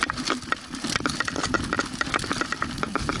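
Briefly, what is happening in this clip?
Mountain bike rattling down a rough dirt trail, with a dense run of rapid clicks.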